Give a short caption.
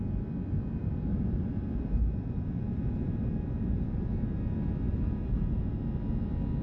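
Airbus A320's jet engines and rolling airframe heard inside the cabin: a loud, steady rumble with a few faint steady high tones above it.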